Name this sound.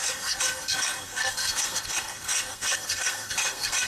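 rubbing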